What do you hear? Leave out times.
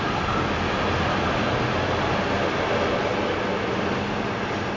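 A train rolling past close by.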